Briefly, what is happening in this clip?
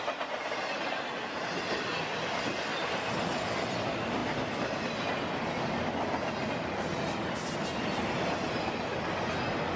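Double-stack container train's well cars rolling past.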